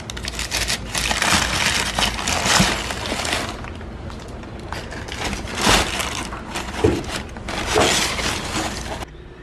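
Tissue paper rustling and crinkling as hands unwrap shoes in a cardboard shoebox, in irregular bursts with a few louder crackles, about two and a half, five and a half and eight seconds in.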